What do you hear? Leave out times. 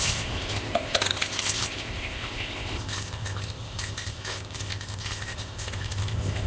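A big scoop of snails poured into a wooden tub.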